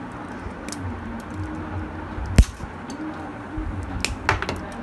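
Small side cutters snipping the wire leads of electrolytic capacitors: one sharp, loud snap about two and a half seconds in, then two smaller clicks near the end, over faint room noise.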